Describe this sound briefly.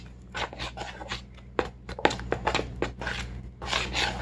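A fork beating eggs into a thick batter in a bowl: quick, repeated strokes of the fork scraping and clicking through the batter against the bowl.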